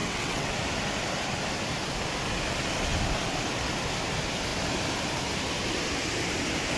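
Small waterfall: a steady, even rush of falling and splashing water.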